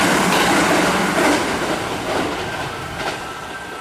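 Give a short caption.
Kintetsu Osaka Line train passing through the station without stopping.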